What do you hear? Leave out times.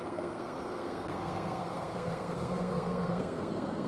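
1976 John Deere 450-C crawler bulldozer's engine running steadily under load as the dozer pushes dirt with its blade, its note rising and falling several times as the throttle and load change.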